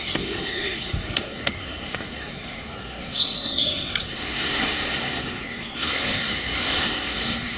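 Woodland birds calling, with a short burst of chirps about three and a half seconds in. Two sharp clicks close together about one and a half seconds in are the loudest sounds.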